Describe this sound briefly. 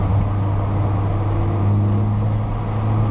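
Mini Cooper race car's four-cylinder engine heard from inside the cabin at racing speed, running hard under road and wind noise.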